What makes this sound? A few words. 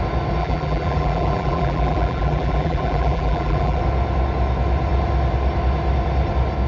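locomotive engine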